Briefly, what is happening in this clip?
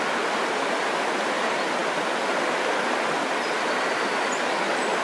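Shallow river flowing steadily over stones and around stepping stones, a constant rushing of water.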